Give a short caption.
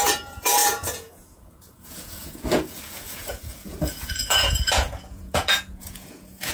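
Dishes and utensils clinking and knocking against each other as they are handled in a plastic bag, some clinks ringing briefly, with rustling of the plastic in between.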